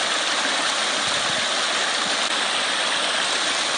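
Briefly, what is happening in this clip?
Small waterfall on a brook running with spring snowmelt, water spilling over rocks in a steady, even rush of splashing.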